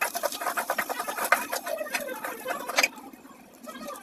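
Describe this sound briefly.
Metal kitchen utensils clinking and scraping against pans and vessels.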